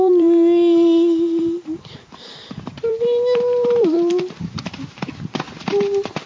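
A person's voice holding long, steady vowel sounds: one about two seconds long at the start, another about a second long in the middle that drops in pitch at its end, and a short one later. In the second half come irregular thuds of a pony's hooves cantering on sand.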